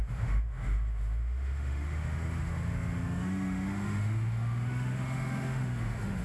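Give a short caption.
1990 Dodge pickup's 5.9 Cummins turbo diesel with a straight-pipe exhaust, heard from inside the cab while driving.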